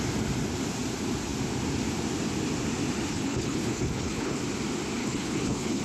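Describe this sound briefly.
Water pouring through an opened dam spillway gate and crashing into the river below: a steady, heavy rush with no pauses.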